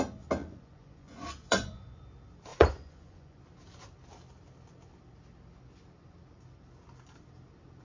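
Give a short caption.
Hand wrench clinking and knocking against metal line fittings while the HICAS hydraulic lines are being undone under the car: irregular metallic clicks and taps with short gaps.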